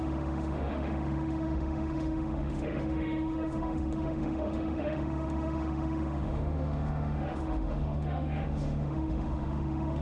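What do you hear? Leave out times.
Hitachi excavator's diesel engine and hydraulic pump running steadily under working load, heard from the cab, as the bucket digs and lifts wet mud. A few clunks from the bucket and arm.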